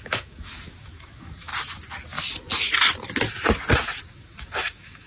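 Tarot cards being flipped and handled: a scattered series of faint, short swishes and taps of card stock, dying away about five seconds in.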